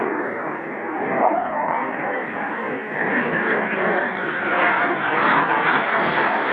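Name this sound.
jet aircraft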